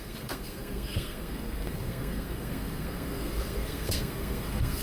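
Handling noise from the camera or phone as a hand reaches for it: a few light knocks and clicks over a steady low room hum.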